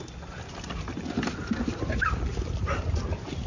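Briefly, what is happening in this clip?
A pack of street dogs crowding around food bowls, with short whines and a brief rising yelp amid scuffling.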